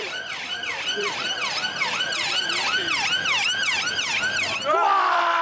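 Emergency vehicle siren on a fast yelp, its pitch rising and falling about three times a second. Near the end a louder, slower falling tone cuts in.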